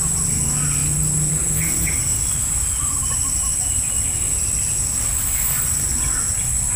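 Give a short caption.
Insects chirring in a steady high-pitched drone over faint outdoor ambience.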